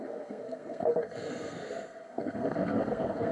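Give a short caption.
Scuba diver breathing through a regulator.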